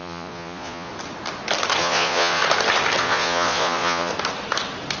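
Applause: a burst of hand clapping starts about one and a half seconds in and thins out to a few last claps near the end.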